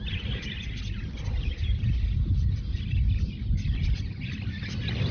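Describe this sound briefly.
A flock of wild budgerigars chirping as it wheels overhead: many small, high calls overlapping in a continuous chatter, with a low, uneven rumble underneath.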